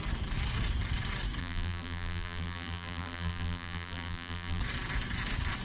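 Wind buffeting the microphone: a low, irregular rumble with no clear tone or rhythm.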